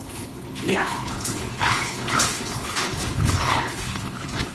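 An American bully being handled and set down on a grooming table: scattered scuffs and knocks of its paws and body, with some dog noises, and a dull thump about three and a half seconds in.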